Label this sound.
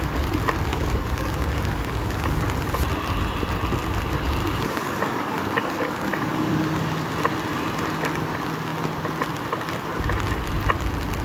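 rain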